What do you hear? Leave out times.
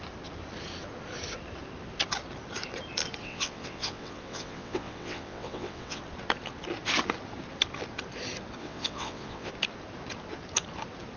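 Close-up crisp crunching and chewing of raw lettuce leaves.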